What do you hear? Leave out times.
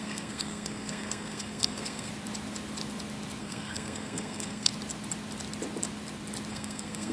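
Hoary bat chewing a mealworm: a fast, irregular run of small crunching clicks.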